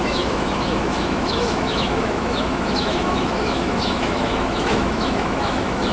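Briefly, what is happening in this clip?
Truck-mounted crane's engine running steadily.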